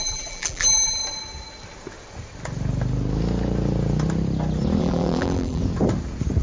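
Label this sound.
bicycle bell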